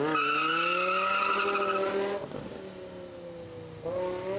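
BMW E60 M5's V10 engine revving hard: a sharp climb to high revs that holds, rising slowly, for about two seconds, then drops away. A second pull with rising pitch starts about four seconds in.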